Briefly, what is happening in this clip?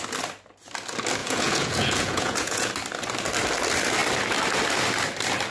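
Plastic carry bag around a takeaway food box crinkling and rustling as hands handle and unwrap it.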